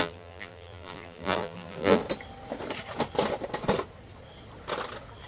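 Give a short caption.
Metal tools and parts clinking and knocking against each other during hands-on repair work: irregular sharp, ringing metallic knocks.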